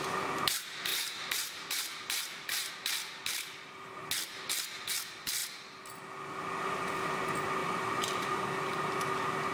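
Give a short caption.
A steady machine hum with a few light metallic clicks, like a forge blower fan running.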